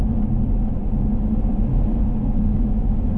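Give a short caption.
A car driving: steady low rumble of road and engine noise with a low hum.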